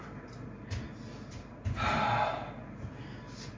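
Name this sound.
breathing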